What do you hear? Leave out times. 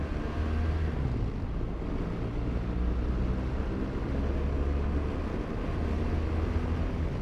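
BMW R1200GS boxer-twin motorcycle engine running under way, heard over heavy wind rumble on the microphone.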